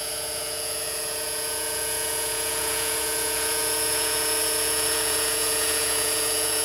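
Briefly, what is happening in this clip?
Radio-controlled scale AS350 helicopter's motor and rotors whining steadily in flight. The sound fades as it flies off.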